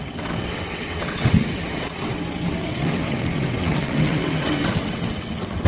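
Sawmill running with its blade cutting through a trembesi (rain tree) log: a steady mechanical noise with a thin high whine, and a couple of sharp knocks, one about one and a half seconds in and one near the end.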